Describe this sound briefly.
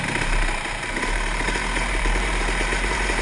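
Enduro dirt bike engine ridden over rough, muddy trail, its note rising and falling again and again as the throttle is worked, with clatter from the bike over the rough ground.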